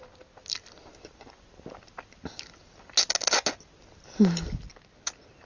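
Close-miked eating sounds: ramen noodles being slurped and chewed, with small mouth clicks, a louder burst of slurping about three seconds in and a short sound falling in pitch a second later.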